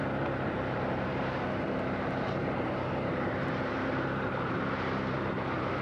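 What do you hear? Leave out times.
Motorboat engine running steadily while the boat is under way, a constant even hum.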